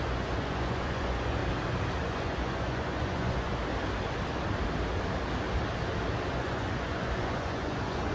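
Heavy rainstorm: an unbroken rushing hiss of pouring rain.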